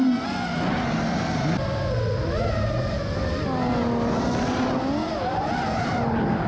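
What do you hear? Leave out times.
Drift cars' engines revving up and down again and again while their tires squeal and skid through the corners.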